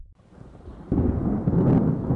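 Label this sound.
thunder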